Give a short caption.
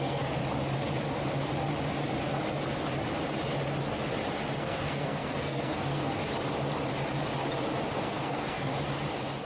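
Water gushing hard from the open ball valve on a freshly tapped water main, a steady rushing noise, over a steady low engine hum.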